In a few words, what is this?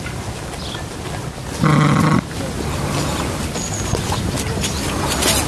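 sheep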